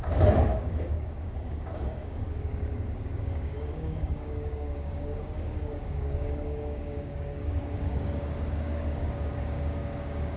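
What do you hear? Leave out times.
Garbage truck working its route: the engine runs steadily.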